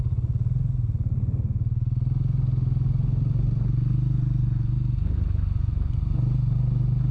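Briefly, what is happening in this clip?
Motorcycle engine running under way, its note held steady.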